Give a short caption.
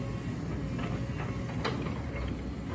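Diesel engine of a JCB tracked excavator running steadily.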